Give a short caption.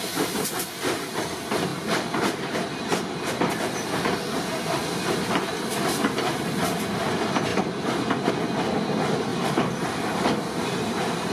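Two narrow-gauge steam locomotives working together, D&RGW K-36 Mikados, coal fired.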